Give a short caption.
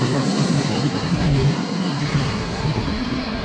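Shinkansen bullet train running past along the platform: a steady rush and rumble of the moving cars.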